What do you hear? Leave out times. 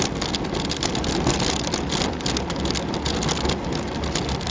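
Mountain bike ridden along a dirt trail.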